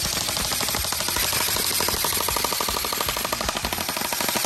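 Two airsoft electric rifles, an HK 416 AEG and a Lancer Tactical AEG, firing on full auto at the same time: a rapid, unbroken stream of BB shots.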